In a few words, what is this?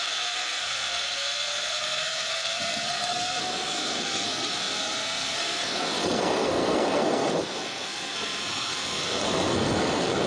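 zip line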